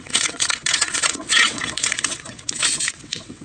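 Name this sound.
card pack wrapper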